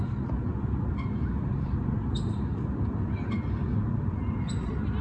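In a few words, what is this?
outdoor ambience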